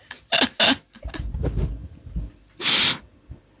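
Laughter in short breathy bursts close to a studio microphone, with a low rumble in the middle and one loud breathy burst about three seconds in.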